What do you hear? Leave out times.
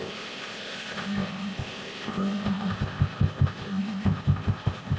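Small electric countertop blender grinding dried chillies, fresh chillies and ginger into a spice paste.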